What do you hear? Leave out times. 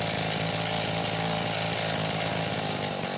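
A 150cc twin-cylinder gasoline engine on a large-scale model Cessna running loudly and steadily, with its spinning propeller.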